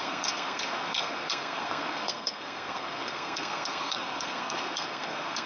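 Metal spatula clicking and scraping against a wok while stirring shredded cabbage and carrots in broth, a sharp tick roughly every third of a second at first, then in a looser run in the second half. A steady hiss lies underneath.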